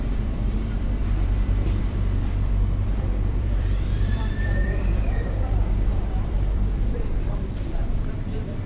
at the airport, terminal 1 in the shopping zone of the deaprture area
international city scapes and social ambiences